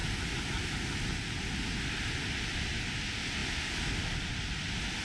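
Steady roar of a large waterfall: an even, deep rushing noise that holds without a break.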